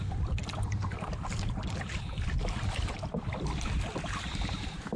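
Wind buffeting the microphone and sea water lapping against the hull of a small outrigger boat adrift, with scattered light knocks and clicks.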